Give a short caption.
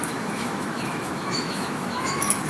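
Two dogs playing and wrestling on grass: faint scuffling and occasional small whines over a steady background hum.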